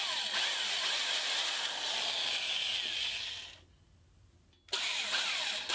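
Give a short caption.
Corded electric drill with a long quarter-inch bit boring a deep hole into a block of ash wood, running loud and steady under load.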